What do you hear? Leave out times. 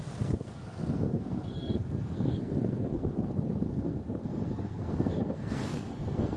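Road noise ridden through on a moving motorbike: a dense, irregular rumble of engine and wind, with a few brief hissy swells as traffic goes by.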